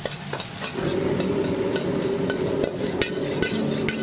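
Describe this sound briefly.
Egg fried rice with shrimp and leek sizzling in a wok over a gas flame, stirred and scraped by a metal ladle with many small scrapes and clinks.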